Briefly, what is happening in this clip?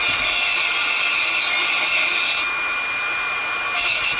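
Genmitsu 3018-Pro desktop CNC router cutting letters into hard oak.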